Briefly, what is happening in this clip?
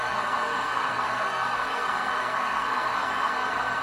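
Heat gun blowing steadily, a rush of air with a thin steady whine, heating a CRT's safety glass to soften the decaying PVA bonding layer beneath it.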